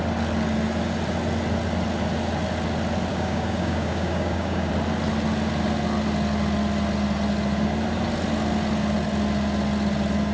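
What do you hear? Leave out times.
Rayco RG74 tracked stump grinder's diesel engine running steadily under load as the cutter wheel grinds into a tree stump, throwing wood chips. The engine note dips briefly a few times as the wheel bites into the wood.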